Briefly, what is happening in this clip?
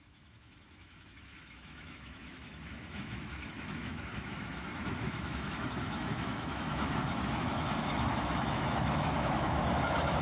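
Electric train crossing a steel girder railway bridge.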